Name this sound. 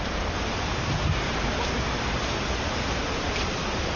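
ambient noise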